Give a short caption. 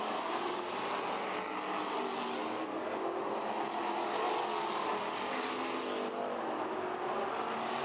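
Several outlaw street stock dirt-track race cars running at racing speed around the oval. Their engines overlap in a steady, loud sound, with pitches rising and falling as the cars come off the throttle and back on through the turns.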